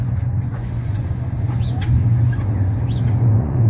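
Steady low mechanical hum, with a small bird giving short high chirps every second or so.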